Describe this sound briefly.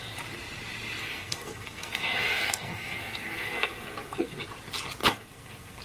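A person chewing a big mouthful of a soft-bunned triple cheeseburger: soft, wet mouth sounds and small clicks.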